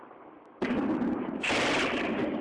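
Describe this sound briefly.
Gunfire and heavy-gun fire in a firefight.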